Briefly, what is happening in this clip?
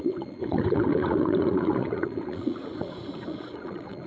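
Scuba regulator breathing underwater.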